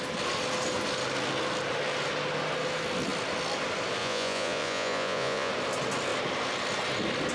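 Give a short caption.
Steady noise of heavy construction machinery at work, an even mechanical drone with a faint held whine.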